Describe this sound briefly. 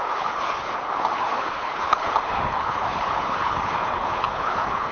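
Ice hockey play heard from on the ice.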